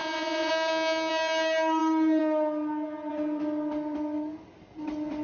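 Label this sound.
train horn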